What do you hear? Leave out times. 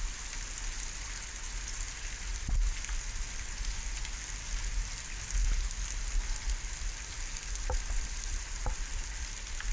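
Steady thunderstorm rain hissing, with a few sharp taps.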